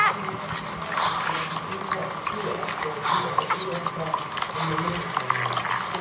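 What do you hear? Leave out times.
Newborn puppies crying in thin, high, wavering squeals.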